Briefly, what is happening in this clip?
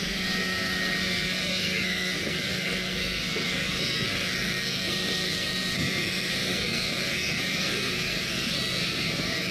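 Electric hair clippers buzzing steadily.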